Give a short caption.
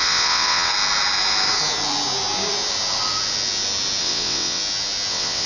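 Coil tattoo machine buzzing steadily as the needle works into the skin.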